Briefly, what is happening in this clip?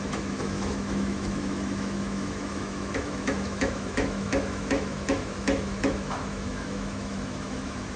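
Food-preparation work in a commercial kitchen: a steady hum of kitchen equipment.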